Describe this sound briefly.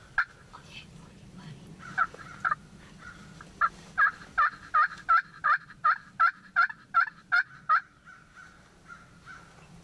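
Wild turkey calling: scattered sharp clucks and yelps.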